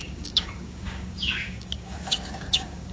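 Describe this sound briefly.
Pet budgerigars chirping and chattering.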